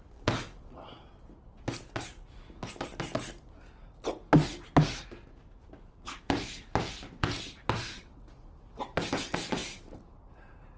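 Fists in hand wraps punching a heavy leather punching bag: single thuds and quick flurries of blows in an uneven rhythm.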